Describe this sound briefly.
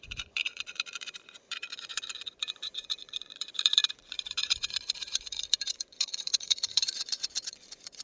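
A small hand-held can opener punching and scraping its way around the rim of a full steel food can, in quick repeated clicks and rasps that thin out to a few sharp clicks.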